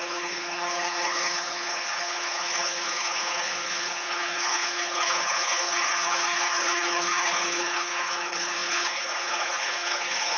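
Engine and hydraulics of a static HIAB Jonsered 2490 grapple crane running steadily: a constant hum with a clear pitch and no change in speed.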